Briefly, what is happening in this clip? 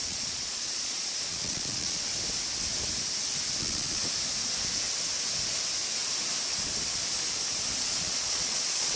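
Waterfall carrying a lot of water, plunging onto rocks close by.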